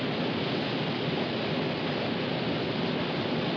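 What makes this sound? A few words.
rapids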